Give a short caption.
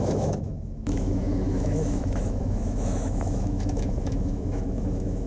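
Pickup truck on the move: a steady low engine drone and road rumble.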